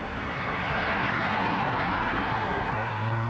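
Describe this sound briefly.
A car passing on the highway.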